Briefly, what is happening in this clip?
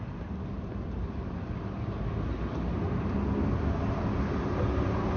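City street traffic: a motor vehicle's engine rumble grows steadily louder as it approaches.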